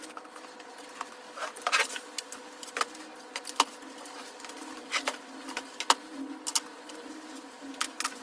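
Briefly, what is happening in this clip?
Scattered light clicks and knocks from an aluminium-extrusion 3D printer frame being tipped onto its side and its loose wires handled, over a steady faint hum.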